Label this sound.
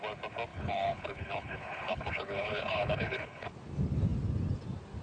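jet aircraft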